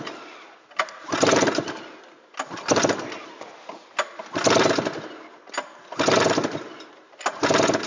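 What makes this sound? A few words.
snowmobile engine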